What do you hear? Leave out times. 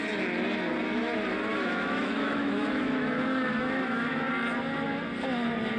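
Engines of several autocross race cars running hard at high revs, their pitch rising and falling as they accelerate and lift off around the dirt circuit.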